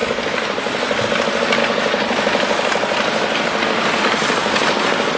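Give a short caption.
Crawler tractor's diesel engine running hard under load with a loud, fast, even rattle of firing beats.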